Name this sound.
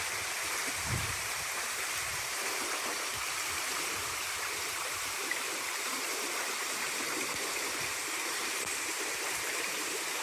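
stream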